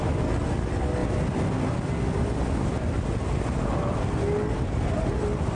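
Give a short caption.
Car engine revving hard and dropping back again and again as it is driven at full effort through an autocross cone course, with the pitch rising and falling through the run, over steady road and wind noise heard from inside the open-top car.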